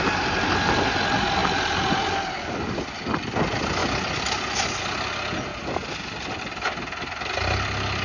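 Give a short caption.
Diesel farm tractors running: a Mahindra 605 DI-i Arjun Novo working its front loader, alongside a Massey Ferguson 7250 DI. The engine noise is steady.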